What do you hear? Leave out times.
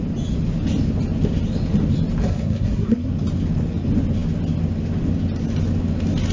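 Cabin noise inside a TRA DR2900/3000 diesel railcar running at speed: a steady low engine drone under wheel-and-rail rumble, with scattered sharp clicks and knocks.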